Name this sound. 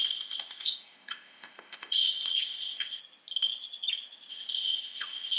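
budgerigar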